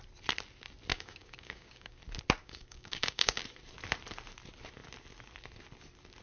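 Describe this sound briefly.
Blocks of dyed gym chalk being squeezed and broken apart by hand: dry crunching and crumbling, with irregular sharp snaps as pieces break off.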